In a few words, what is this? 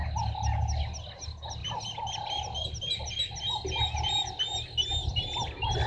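frogs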